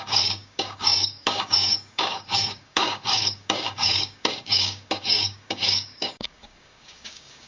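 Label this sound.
file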